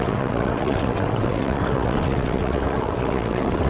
river Wuhle, Hellersdorf, Berlin - sewage water inflow
metal tube, sewage water inflow
(SD702, AT BP4025)